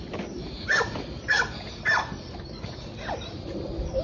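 A puppy whining: three short high cries falling in pitch, about half a second apart, then a fainter one near the end.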